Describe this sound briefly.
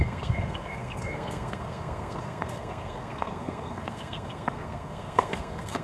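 Tennis balls knocking on a hard court and off rackets.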